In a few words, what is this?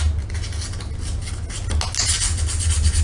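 sandpaper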